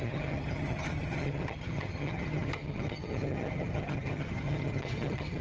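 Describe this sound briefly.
Empty Vietnam Railways passenger coaches rolling past close by. A steady rumble runs throughout, with repeated clacks as the wheels cross the rail joints.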